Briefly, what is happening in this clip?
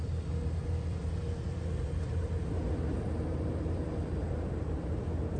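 Steady drone of a loaded diesel semi truck heard inside its cab at highway speed, the engine's low hum under road noise.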